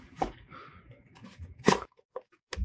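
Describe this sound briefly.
Handling and opening of a Beyblade X booster's cardboard box and the black plastic bag inside: irregular rustles, crinkles and clicks of card and plastic.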